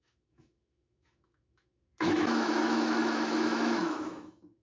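Philco PH800 800-watt countertop blender running, mixing a liquid cake batter of eggs, milk, oil and sugar. It starts suddenly about two seconds in, runs with a steady motor hum under a loud whir, and stops after about two seconds.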